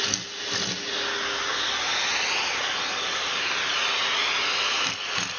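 Vacuum cleaner running steadily, with a few short knocks near the end.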